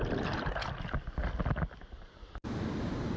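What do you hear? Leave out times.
Turbulent white water churning and splashing around the camera, uneven and full of low rumbles.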